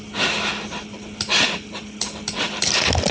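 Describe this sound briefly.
Computer keyboard and mouse clicks, faint and irregular.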